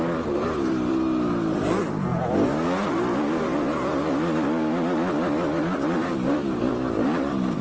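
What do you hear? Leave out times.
Motocross bike engines revving up and down through the throttle and gear changes, heard from rider-mounted cameras. First comes the 2018 Husqvarna 125 TC two-stroke.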